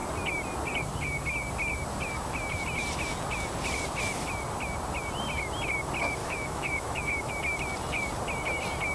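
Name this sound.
chirping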